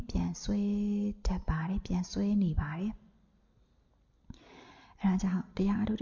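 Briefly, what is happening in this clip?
A woman giving a spoken talk in Burmese into a microphone.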